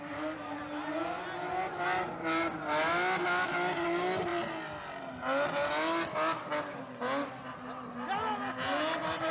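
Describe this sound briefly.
BMW M3 being drifted: the engine revs rise and fall again and again as the throttle is worked, with tyres squealing in bursts.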